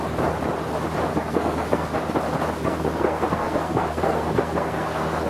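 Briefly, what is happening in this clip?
Motorboat engine running steadily under way, a low even hum, mixed with wind buffeting the microphone and water rushing past the hull.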